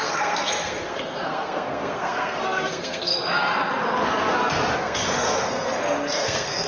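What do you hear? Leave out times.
Table tennis rallies: the ball clicking off bats and table again and again, over the chatter of many voices echoing in a large hall.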